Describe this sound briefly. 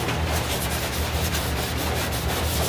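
Cloth pad rubbing and wiping over the surface of a turned pine globe, in quick repeated strokes, over a steady low hum.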